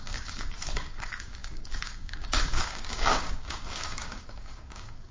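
Foil trading-card pack wrapper crinkling and crackling as it is torn open by hand, a dense run of irregular crackles loudest about halfway through.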